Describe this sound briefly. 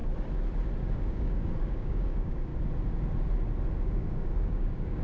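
Ford Mustang Shelby GT350's 5.2-litre flat-plane-crank V8 running hard at speed, heard from inside the cabin together with road and tyre noise.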